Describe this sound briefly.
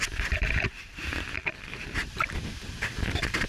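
Steady rush of a small waterfall pouring into a rock pool.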